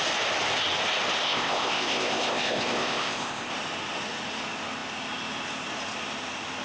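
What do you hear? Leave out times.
Kobelco long-reach demolition excavator running while it tears down brick masonry.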